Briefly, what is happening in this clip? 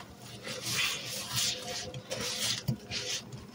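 A powder-loaded sponge squeezed and swished by a rubber-gloved hand in a tub of soapy water: irregular wet squelches, splashes and crackling suds.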